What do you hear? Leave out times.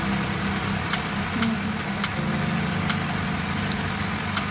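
Tomato-based stew sauce bubbling and sizzling in a wok, a steady hiss with many small scattered pops.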